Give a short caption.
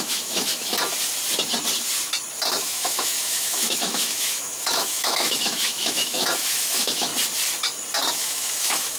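Egg fried rice sizzling in a wok over a high flame, with a steel ladle scraping and clanking against the wok again and again as the rice is stirred and tossed.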